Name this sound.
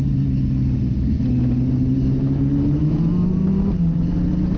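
motorcycle engine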